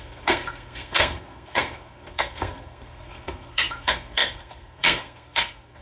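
A metal spatula knocks and scrapes against a stainless steel pot as glutinous rice is mixed into coconut milk. There are about a dozen sharp clanks at uneven intervals.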